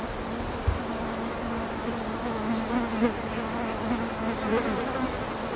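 A flying insect buzzing, a steady drone that wavers in pitch and loudness as it moves about, stopping shortly before the end. A brief low thump about a second in.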